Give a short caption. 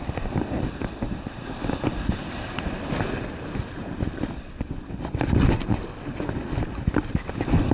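Shallow ocean surf washing and foaming around the legs, with wind buffeting the microphone. A few louder surges of water and wind stand out.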